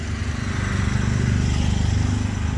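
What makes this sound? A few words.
vehicle engine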